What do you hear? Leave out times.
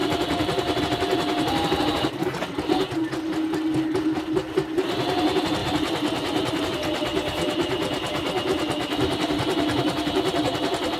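YOKO computerized embroidery machine running steadily, its needle stitching rapidly while the hoop carriage shifts the fabric, on a test run after servicing.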